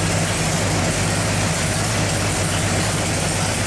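383 cubic-inch small-block Chevrolet stroker V8 idling steadily after its dyno pull.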